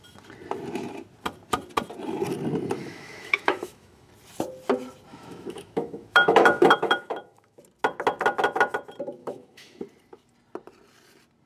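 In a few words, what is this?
crankshaft pulley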